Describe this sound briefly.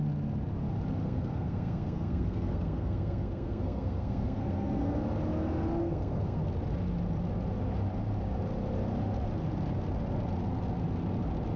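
SN95 Ford Mustang engine heard from inside the cabin while it laps the track, its pitch rising and falling repeatedly as it accelerates, shifts and lifts for corners, over a steady rumble of road and tyre noise.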